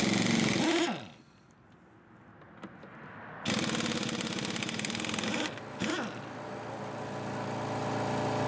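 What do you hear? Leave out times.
Stubby AirCat air impact wrench hammering on a car's lug nut in two bursts.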